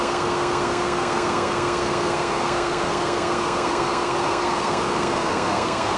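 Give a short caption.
Brushless electric motor and pusher propeller of a Multiplex Funjet RC plane whining steadily in flight, with heavy wind rush over its onboard camera's microphone.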